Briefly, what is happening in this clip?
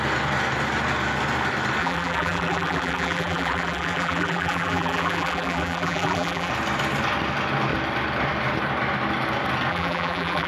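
The small electric motors and cooling fan of a homemade model combine harvester running, giving a steady whirring hum.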